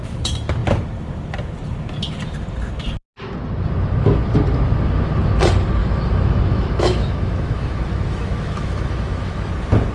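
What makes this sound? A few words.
deep frying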